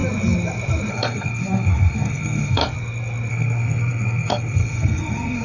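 Three sharp taps, about a second and a half apart, from hand work on a wooden mask while hair is being fixed into it, over a steady high cricket trill and a low hum.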